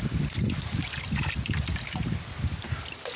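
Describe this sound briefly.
Water sloshing against the hull of a small wooden outrigger boat (bangka). The sound comes as irregular low thuds with short splashes.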